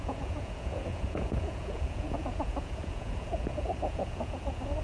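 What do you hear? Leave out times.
Backyard chickens clucking.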